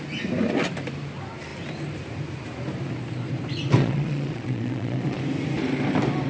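A steady low mechanical hum, like an idling engine or motor, with a few short clicks and knocks; the sharpest knock comes about three and a half seconds in.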